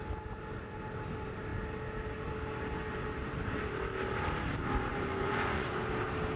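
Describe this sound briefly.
Boeing 777's twin GE90 turbofan engines at takeoff thrust during the takeoff roll: a steady jet roar with whining engine tones.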